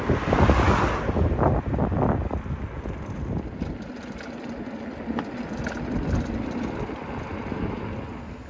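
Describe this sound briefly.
Wind rush and road rumble picked up by a bike-mounted camera while cycling along a lane.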